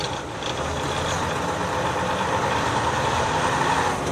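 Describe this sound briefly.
Nissan Diesel city bus's diesel engine heard from the cabin floor. It idles.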